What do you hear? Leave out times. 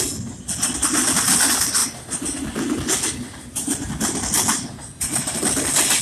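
CN double-stack intermodal freight cars rolling past close by, steel wheels clattering on the rails.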